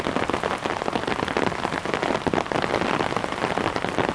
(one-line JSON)
{"title": "Ascolto il tuo cuore, città. I listen to your heart, city. Several chapters **SCROLL DOWN FOR ALL RECORDINGS** - Night on terrace storm under umbrella", "date": "2020-08-24 02:17:00", "description": "\"Night on terrace storm under umbrella\" Soundscape\nChapter VXXVII of Ascolto il tuo cuore, città, I listen to your heart, city\nMonday, August 24stth 2020. Fixed position on an internal terrace at San Salvario district Turin, five months and fourteen days after the first soundwalk (March 10th) during the night of closure by the law of all the public places due to the epidemic of COVID19.\nStart at 02:17 a.m. end at 02:36 a.m. duration of recording 18'57''.", "latitude": "45.06", "longitude": "7.69", "altitude": "245", "timezone": "Europe/Rome"}